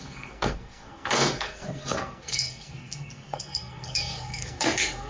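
A door being handled: a string of knocks and clicks from the latch and handle with light metallic jingling, among footsteps.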